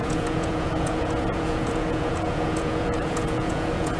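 Steady low room hum with light, regular high ticking about twice a second.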